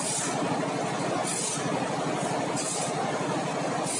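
Automatic band saw blade sharpening machine running, its grinding wheel giving a short high hiss against the blade about once every 1.3 seconds, three times here, as it works tooth by tooth over the machine's steady mechanical running.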